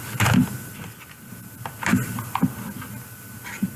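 A handful of faint, scattered clicks and taps, spaced irregularly, over a quiet room background.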